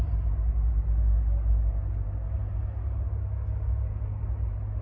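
Diesel engine of a Caterpillar 972M XE wheel loader idling, a steady low rumble.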